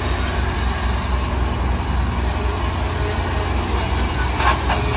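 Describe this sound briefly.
Grapple loader truck's engine running steadily while its knuckle-boom grapple loads tree debris.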